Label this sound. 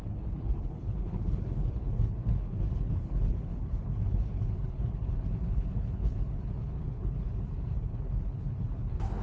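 car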